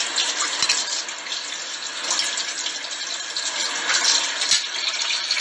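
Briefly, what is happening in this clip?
Steady rushing noise of a running tap in a commercial kitchen.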